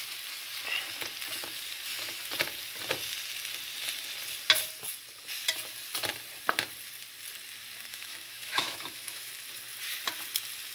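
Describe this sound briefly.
Kentucky Wonder green beans sizzling steadily in a hot stainless steel pan.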